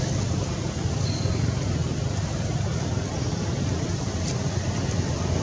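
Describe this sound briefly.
A steady low engine rumble, like a motor vehicle running, with an even hiss over it.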